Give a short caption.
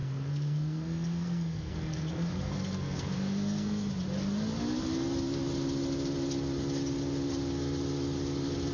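Polaris RZR side-by-side's engine running as it drives a sandy trail, its pitch rising and falling with the throttle.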